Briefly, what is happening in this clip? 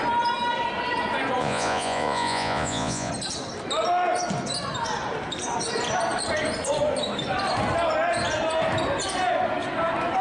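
A basketball dribbled on a hardwood gym floor, with indistinct shouting from players and spectators throughout, in a large gymnasium hall.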